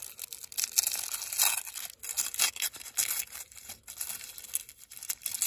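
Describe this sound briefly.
Red paper wrapper of a brick of firecrackers being torn and crinkled open by hand.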